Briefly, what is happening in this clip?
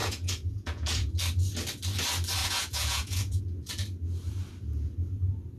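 Irregular rubbing and scraping on a wooden surface, as of objects being slid and handled, over a steady low hum.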